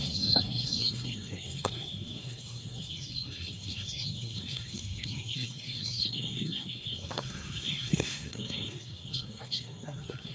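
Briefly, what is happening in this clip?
Young grey francolins chirping.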